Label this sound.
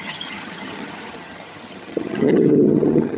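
wind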